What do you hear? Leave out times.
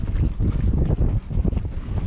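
Downhill mountain bike descending a rough dirt trail at speed: a steady rush of wind on the action-camera microphone, with irregular knocks and rattles as the bike hits bumps.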